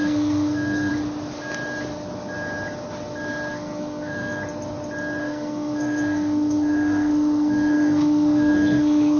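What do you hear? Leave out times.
An electric boat motor hums steadily.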